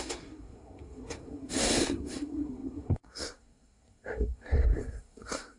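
A man's stifled sneeze: a short hissing burst forced through a closed mouth about two seconds in. Then a sharp click, followed by several short catching breaths.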